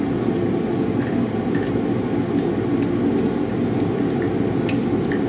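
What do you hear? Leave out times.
Glass stirring rod clinking and scraping against the inside of a small glass beaker as it knocks deposited copper off an aluminum wire, in scattered light clicks. A steady low hum runs underneath.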